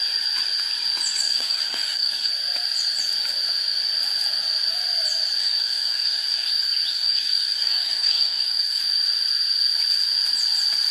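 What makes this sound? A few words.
insects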